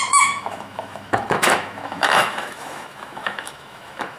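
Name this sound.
squeaky toy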